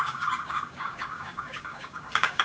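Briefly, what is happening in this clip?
A spoon stirring and scraping a glue slime mixture in a small bowl, with sharp taps of the spoon against the bowl's side.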